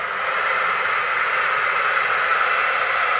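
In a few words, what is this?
tractor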